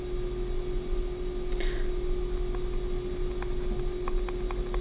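Pen writing on a paper worksheet: a scratch and then a run of small ticks as a word is written in the second half, over a steady electrical hum.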